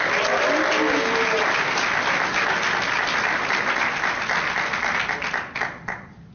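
Audience applauding, with a voice calling out near the start; the clapping dies away about six seconds in.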